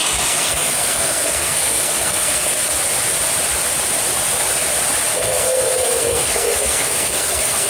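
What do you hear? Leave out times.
Water-play fountains and spray jets of an indoor splash pad, giving a steady hiss of falling and splashing water.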